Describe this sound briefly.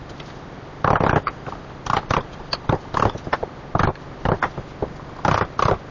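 Mallet striking a bench chisel to chop out a bow-tie inlay recess in a wooden slab.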